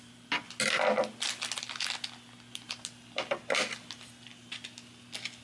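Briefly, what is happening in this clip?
Small foil surprise packets crinkling as they are handled and cut, with clicks and snips of hand scissors.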